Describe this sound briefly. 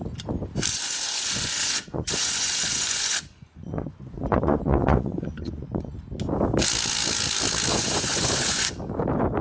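Handheld cordless power tool with a socket running lug nuts onto a golf cart's aluminum wheel.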